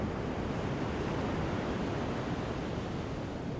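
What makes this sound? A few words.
noise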